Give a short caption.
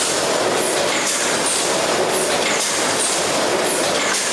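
Automatic horizontal packing machine running steadily.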